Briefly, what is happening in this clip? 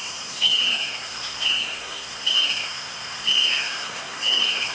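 Forest insect chorus.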